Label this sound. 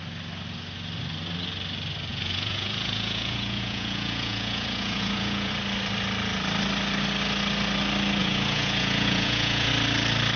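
tractor engine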